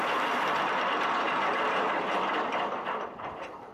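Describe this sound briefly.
The SS Badger's bow anchor being let go, its chain rattling out from the hull and splashing into the water. The anchor is dropped to help swing the ship around.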